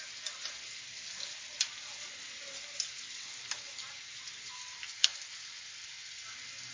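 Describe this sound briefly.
A pan of chicken afritada in tomato sauce simmering on the stove, giving a steady hiss. Scattered sharp clicks and taps come from a spoon stirring and knocking against the pan.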